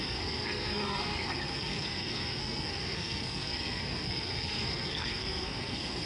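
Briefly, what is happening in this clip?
Bush ambience.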